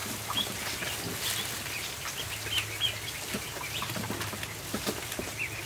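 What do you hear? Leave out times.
A brood of ducklings peeping without pause: many short, high chirps overlapping, with a faint low hum underneath.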